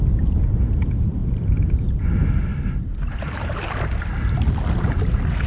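Wind rumbling on the microphone over small waves lapping in shallow water, with the water sound growing into a louder sloshing hiss from about halfway through.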